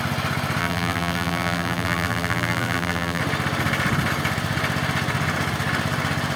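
Small air-cooled petrol engine of a walk-behind motor cultivator running steadily with an even, rapid pulse as the machine tills soil.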